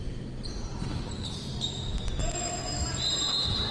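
Basketball game in an echoing gym: a ball bouncing on the hardwood floor, a couple of short high squeaks, and players' voices over the hall noise.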